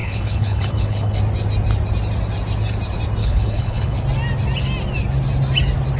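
Wetland ambience: small birds chirping, with short rising and falling calls scattered through, over a steady low hum.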